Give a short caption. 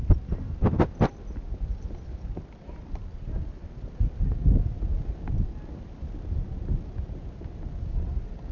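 Wind rumbling on the microphone, rising and falling in gusts.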